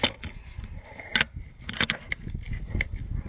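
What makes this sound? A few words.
handling noise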